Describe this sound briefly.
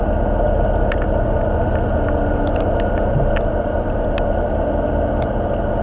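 A boat's motor running steadily, heard underwater, a steady droning hum with a few faint clicks.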